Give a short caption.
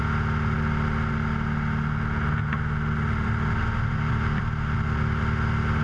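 Luscombe light aircraft's piston engine and propeller running steadily at takeoff power through the ground roll and climb-out.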